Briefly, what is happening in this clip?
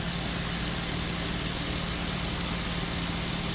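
P-51 Mustang's V-12 piston engine running steadily at cruise power, heard on board with the rush of airflow over the airframe. The drone holds an even pitch and level with no change in power.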